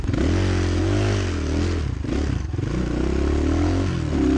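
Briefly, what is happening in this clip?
Dirt bike engine running under load over rough ground, the revs rising and falling as the throttle is worked.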